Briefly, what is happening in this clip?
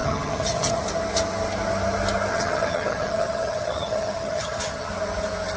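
Sprinkler head on a garden hose spraying a jet of water: a steady hiss with a steady hum underneath and a few faint clicks.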